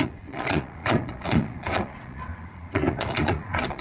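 Mechanical preset push-buttons of a 1970 Buick Sonomatic car radio clicking as they are pressed one after another, about two clicks a second, then a quicker cluster of clicks about three seconds in. The radio plays nothing; it does not work.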